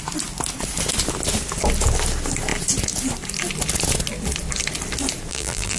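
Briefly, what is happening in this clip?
Three-week-old puppy eating soft food from a plastic tub: a faint, irregular run of small licking and smacking clicks.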